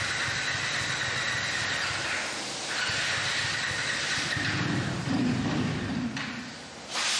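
Pressure washer spraying: a steady hiss with a faint high whine, growing louder and brighter about six and a half seconds in.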